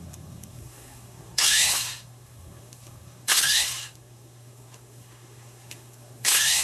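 Makita cordless screwdriver running in three short bursts, each a rising whine about half a second long, backing screws out of a drill's gearbox housing. A low steady hum sits underneath.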